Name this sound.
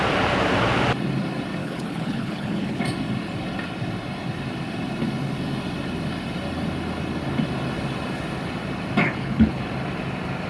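machinery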